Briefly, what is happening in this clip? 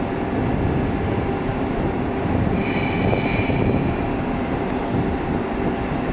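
Steady, loud rumble of a train at a station platform.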